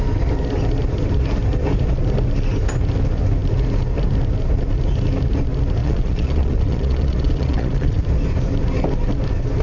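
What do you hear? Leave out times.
North Shore Line 749 electric interurban car running at a steady speed, heard from inside the car: a constant rumble of wheels on rail with a steady motor and gear hum, and occasional faint clicks from the track.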